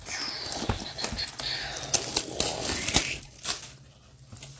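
Plastic shrink-wrap being torn and crumpled off a cardboard hockey card hobby box, a crackly crinkling with many sharp clicks that dies down after about three seconds.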